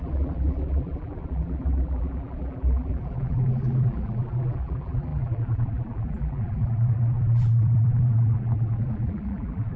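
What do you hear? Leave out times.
Low rumble of distant motor engines, swelling and fading several times.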